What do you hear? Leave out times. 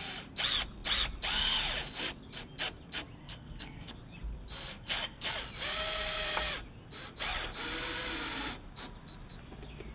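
Cordless drill driving deck screws through a plastic post-cap base plate into a wooden deck post: four or five short runs, the motor whine rising and falling with each run, with short clicks in between.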